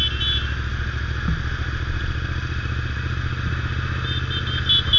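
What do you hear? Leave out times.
Motorcycle engine running steadily while riding at cruising speed, with wind noise on a helmet-mounted microphone.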